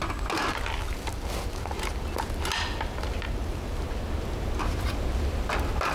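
Scattered clicks and light knocks of a Hi-Point 995 carbine and its magazine being handled on a folding table while the ammunition is changed, with a small cluster of knocks about five and a half seconds in. A steady low rumble runs underneath.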